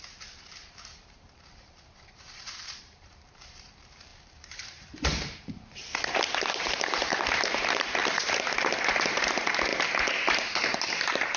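A single thump about four and a half seconds in, then an audience clapping for about seven seconds before the applause dies away near the end.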